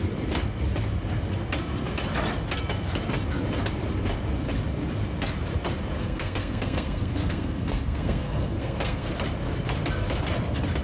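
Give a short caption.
Container wagons of a freight train rolling past, a steady low rumble with repeated clicks and clacks from the wheels on the rail.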